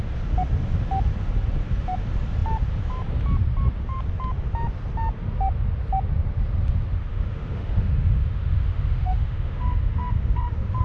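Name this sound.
variometer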